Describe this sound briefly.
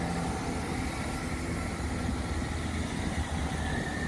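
Chiltern Railways class 165 diesel multiple unit approaching and passing close by, its underfloor diesel engines and its wheels on the rails.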